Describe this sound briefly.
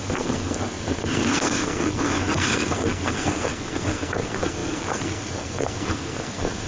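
Someone chewing and crunching matzah close to the microphone: faint scattered crunches.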